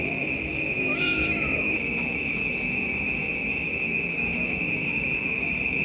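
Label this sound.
cat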